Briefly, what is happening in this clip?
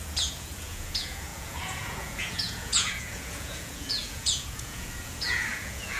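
Red-whiskered bulbul calling.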